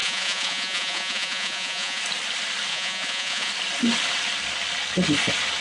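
Pork belly pieces and garlic sizzling in rendered fat and soy sauce in a wok: a steady frying hiss. A few brief low sounds come about four and five seconds in.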